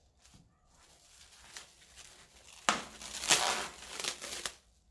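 Plastic cling film crinkling and tearing as it is pulled from its roll and wrapped around a ball of dough. Faint at first, then about two seconds of loud crackling past the middle that stops abruptly.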